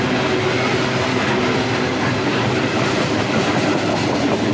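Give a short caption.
Loaded Norfolk Southern coal cars rolling past at speed: a steady, loud rumble of steel wheels on rail, with repeated clickety-clack as the wheel sets cross rail joints.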